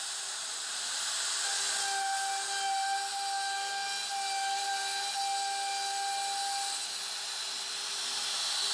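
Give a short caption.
CNC router cutting a roundover profile with its spindle: a steady whine under a hiss of cutting.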